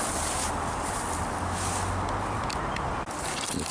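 Outdoor garden ambience: a steady background hiss with a faint low hum, a couple of light ticks, and a few soft knocks and rustles near the end from the person walking with the camera.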